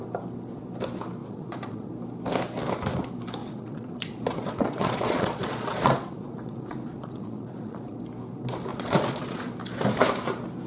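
Brown paper takeout bag rustling and crinkling as it is handled, in three bursts with small clicks between them.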